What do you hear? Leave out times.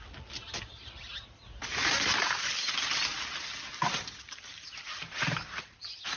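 Mostly quiet, with a few short rattling scrapes as a roller-shutter slat panel is picked up and moved.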